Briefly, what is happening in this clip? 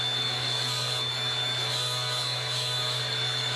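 Angle grinder with a flap disc running steadily with a high motor whine while sanding down cut-off ribs on a plastic UTV hood.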